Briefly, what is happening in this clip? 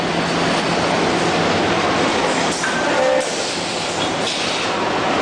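Steady din of machinery running on a CRT television production line, with scattered metallic clinks and clatter.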